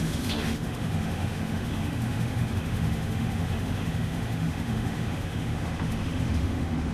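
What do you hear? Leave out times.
Deep-fried chicken wings hissing in hot oil as they are lifted out of the wok.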